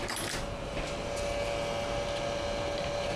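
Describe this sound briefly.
Creality CR-100 mini 3D printer, switched on, giving off a steady electrical hum while filament is fed into it by hand. Scattered clicks and plastic taps of handling come and go over the hum.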